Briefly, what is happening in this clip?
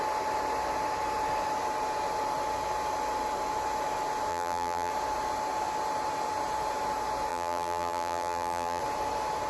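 Hair dryer running steadily: a constant rush of blown air with a steady whine from its motor.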